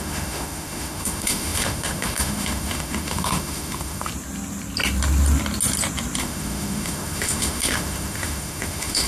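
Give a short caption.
Cat eating dry kibble from a stainless-steel bowl: irregular crisp crunches and clicks, often in quick clusters.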